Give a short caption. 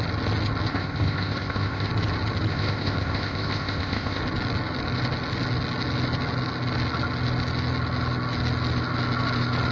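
Tractor engine running steadily under load while pulling a loaded forage wagon, a constant drone, with wind on the microphone.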